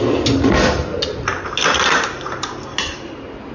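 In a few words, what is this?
clatter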